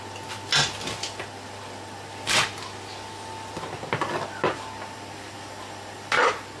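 A wire skimmer clinks lightly against a metal pan and a steel bowl as blanched beet stalks are lifted from boiling water into cold water. About six short knocks are spread across the stretch, over a faint steady hum.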